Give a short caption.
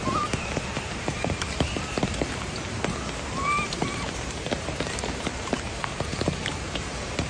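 Macaque giving short, high, rising-and-falling coos.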